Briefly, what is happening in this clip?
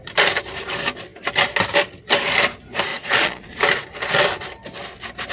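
Coins rattling and clinking as they are shaken out of a plastic piggy bank and drop onto a pile of coins, in bursts with short pauses between.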